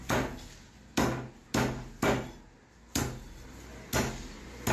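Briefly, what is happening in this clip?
Meat cleaver chopping a chicken into pieces on a thick round wooden chopping block. The sharp blows come in irregular runs of several chops, with short pauses between the runs.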